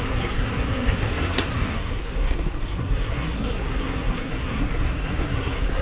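Converted expedition truck driving slowly along a rutted dirt track, heard from inside the cab: a steady, loud engine and road rumble with a few scattered knocks from the truck body.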